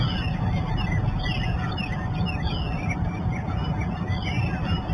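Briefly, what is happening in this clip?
Northern cardinal singing faintly, a short slurred whistle repeated again and again, over a low steady background rumble.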